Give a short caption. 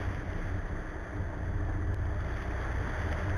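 Cabo 40 sportfishing boat's engines running steadily with a deep rumble, water rushing and churning past the stern, and wind buffeting the microphone.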